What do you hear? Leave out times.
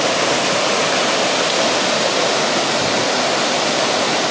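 A waterfall rushing close by.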